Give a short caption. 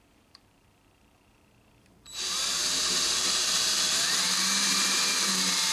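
Small electric drill with a thin bit boring holes through a guitar's rosewood fretboard into the neck's dovetail joint, to find the joint's pocket for a neck reset.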